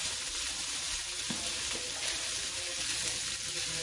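Diced onion sizzling in canola oil in a steel wok: a steady frying hiss.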